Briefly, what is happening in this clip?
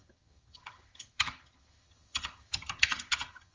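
Typing on a computer keyboard.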